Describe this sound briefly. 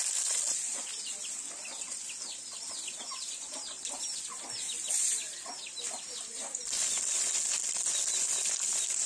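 Small whole fish sizzling in hot oil in a wok.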